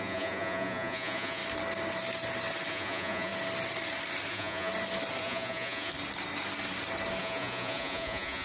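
Upright vacuum cleaner running on carpet with a steady whine. From about a second in until near the end, debris being sucked up crackles and rattles through it.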